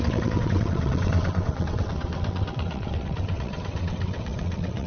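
Rice combine harvester's engine running steadily under load, a low, even drone with a fast pulsing beat.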